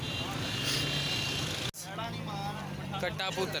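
Motor vehicle engines running in busy street traffic, a steady low hum under a general outdoor noise. The sound breaks off for an instant about two seconds in, then the engine hum carries on with men's voices in the background near the end.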